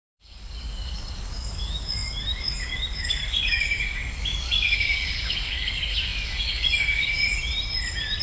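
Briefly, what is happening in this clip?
Several songbirds singing and chirping at once, many short overlapping warbles and trills, over a steady low rumble.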